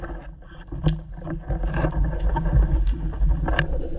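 Muffled underwater rumble of water and movement heard through a diver's camera housing, with a few sharp clicks: one at the start, one about a second in and one near the end.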